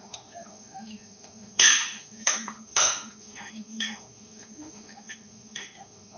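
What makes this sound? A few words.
fork and plate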